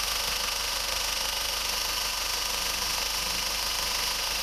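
Isuzu Panther pickup's diesel engine idling steadily. The engine is freshly rebuilt with new cylinder liners and piston rings.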